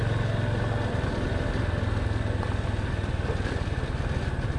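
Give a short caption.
Motorcycle engine running steadily while the bike is ridden along a gravel road, heard from the rider's seat as an even low hum.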